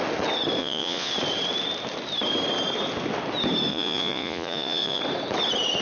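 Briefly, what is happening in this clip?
Fireworks going off without a break, a dense run of bangs, pops and crackle.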